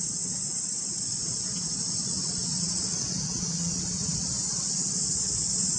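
Steady, high-pitched drone of an insect chorus.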